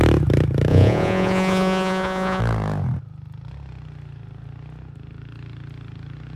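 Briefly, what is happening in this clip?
Kawasaki KLX pit bike's single-cylinder four-stroke engine revving up and down close by.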